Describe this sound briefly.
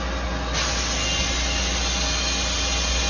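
Doosan Puma TT1800SY CNC turning center running: a steady mechanical hum with a deep drone.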